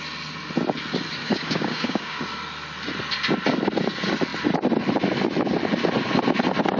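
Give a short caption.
Massey Ferguson 1200 tractor's six-cylinder diesel engine running under load while it pulls a leveller over ploughed ground.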